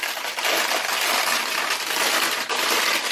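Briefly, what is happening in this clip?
Clear plastic packaging crinkling continuously as hands open it and pull out a bundle of small bags of diamond painting drills, an uneven crackle of many small rustles.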